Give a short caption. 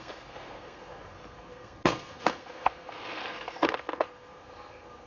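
Aerial fireworks shells bursting, over a dozen sharp bangs at irregular intervals.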